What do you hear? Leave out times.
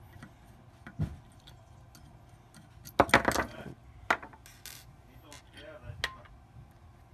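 Scattered small metal clicks and clinks as a screwdriver backs out the screws and lifts the old black safety thermostat off an espresso machine's metal heating element plate.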